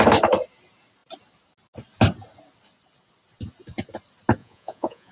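Plastic LEGO bricks clicking and clattering as pieces are handled and pressed together: a short clatter at the start, one sharp click a little over two seconds in, then a run of scattered lighter clicks.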